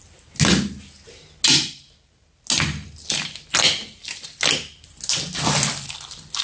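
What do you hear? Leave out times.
Hands squishing and pressing a large mass of foam-bead slime, giving irregular wet pops and clicks.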